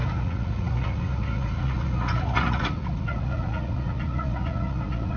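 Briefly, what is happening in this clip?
JCB 3DX backhoe loader's diesel engine running steadily as the backhoe arm swings.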